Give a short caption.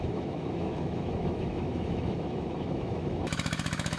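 Single-cylinder diesel engine of a two-wheel walking tractor running hard and chugging as it pulls a loaded trailer of rice sacks through deep mud.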